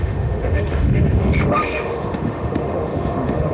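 Indistinct shouts from children playing soccer, one short burst of calls about halfway through, over a steady low rumble.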